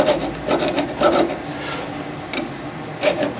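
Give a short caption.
Fine-toothed handsaw rasping in short, uneven strokes as it cuts into the heel cheek of a Martin D-41 guitar neck. It is undercutting the heel, angled so that only the inside is cut, in preparation for a neck reset.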